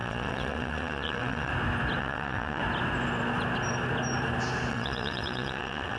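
Small birds chirping in short scattered calls, with a quick run of about six chirps a little after four and a half seconds in, over a steady low outdoor rumble.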